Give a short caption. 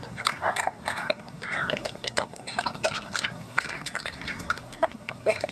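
Senior Kelpie–German Shepherd mix eating raw meat from a ceramic bowl: a steady run of wet smacks, chewing and licks as her tongue laps the bowl.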